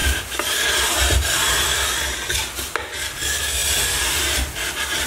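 A wooden block rubbed back and forth along a pre-glued wood veneer edge band, pressing the heat-activated glue onto the board's edge: a continuous scraping rub with a couple of light clicks.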